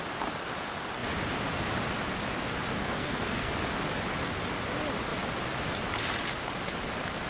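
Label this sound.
rain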